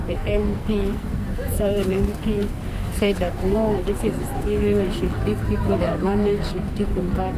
Street Market, Choma, Zambia - Chitenge traders - they dont want us here...
When I returned to Choma in June 2018, after two years, I was surprised seeing merely big building work and no market stalls and traders along the road. Since I had already spent a good ten days in Lusaka, I had seen similar development there, had spoken with traders, and learnt that since outbreak of the Cholera earlier that year, street vending had been forbidden, and market traders mostly not allowed to return to their business (apart only from a very small group of those certified as handicapped). However, a majority of people in the Zambian society rely on this part of the economy for their and their family’s daily survival. A couple of street markets in Zambia had recently gone up in flames; and I came across various rumours of arson. The later may come with little surprise reading below a quote from a local government announcement in Southern Province In Jan.
Southern Province, Zambia, August 2018